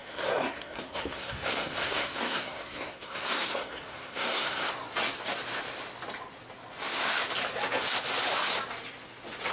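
Plastic ground sheet rustling and crinkling as it is handled, in irregular swells, the loudest about three and a half seconds in and again from about seven to nearly nine seconds in.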